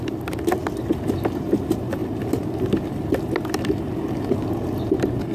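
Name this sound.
rain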